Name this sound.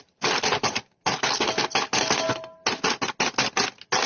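plastic crinkling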